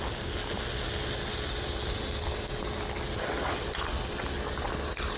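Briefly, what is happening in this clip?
Pork sizzling steadily on an electric tabletop grill plate, with scattered small clicks and taps from eating with chopsticks.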